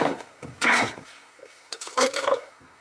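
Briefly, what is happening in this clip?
Irregular clinks and knocks of kitchenware and ingredients being handled on a countertop.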